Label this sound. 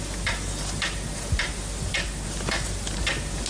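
clock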